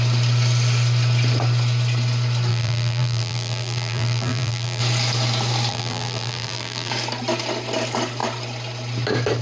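Angel twin-gear stainless-steel juicer running with a steady low hum as a carrot is pushed down its feed chute. A few sharp clicks come near the end.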